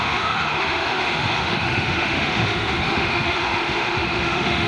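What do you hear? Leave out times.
Belarus 510 tractor's diesel engine running hard under heavy load, a steady dense noise without breaks, as it pulls a trolley piled with sugar cane up a steep ramp; the black exhaust smoke marks it working at full throttle.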